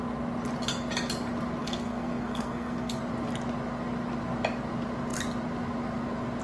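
Scattered small clicks and cracks of crab and shrimp shells being peeled and broken apart by hand, the sharpest about four and a half seconds in, over a steady low hum.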